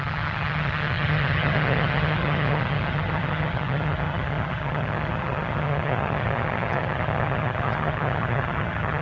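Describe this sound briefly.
Airbus A320 jet engines on landing rollout.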